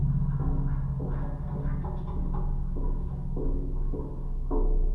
Utena, Lithuania, handrail
LOM geophone on the handrails of passengers' bridge. an old woman is feedings birds. some crows walks on the handrails